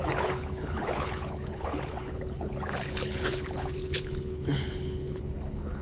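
Shallow water at the shoreline lapping with several soft small splashes as a small sea bass is handled in the shallows, over a faint steady hum.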